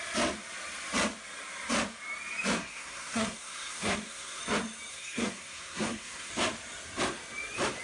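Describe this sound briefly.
GWR Castle class 4-6-0 steam locomotive No. 7029 Clun Castle chuffing past under power.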